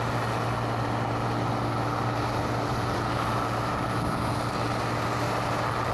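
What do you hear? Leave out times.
Massey Ferguson 750 combine harvester working flat out cutting and threshing wheat: a steady, unbroken engine and machinery drone with a low hum and a higher whine.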